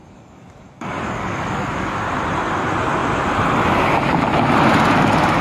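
Road traffic: a vehicle's engine and tyre noise, starting abruptly about half a second in and growing louder as it passes close.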